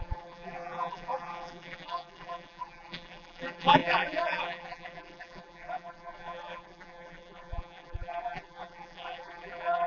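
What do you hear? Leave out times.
Footballers shouting and calling to each other across the pitch.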